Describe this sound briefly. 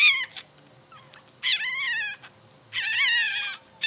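Newborn bulldog puppies squeaking and whimpering.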